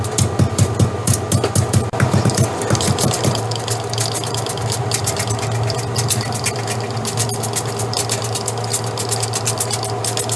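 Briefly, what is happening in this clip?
Rapid light taps and clicks of gel food-colour bottle tips dabbing onto paper towels laid over aluminium foil.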